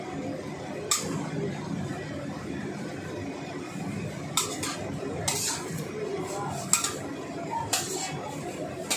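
Metal spatula scraping and clinking against a stainless steel wok while stir-frying cabbage and wood ear fungus. Six sharp clinks come at uneven intervals over a steady hiss.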